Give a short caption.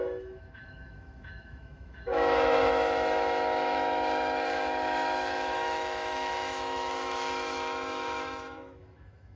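GE ET44AC diesel freight locomotives passing close by with a heavy low rumble, while the locomotive air horn sounds a series of blasts: several shorter blasts.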